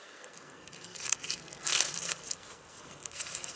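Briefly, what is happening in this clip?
Onions being peeled and cut with a knife on a wooden board: dry onion skin crackling and crinkling as it is stripped, with irregular knife scrapes and crunchy cuts.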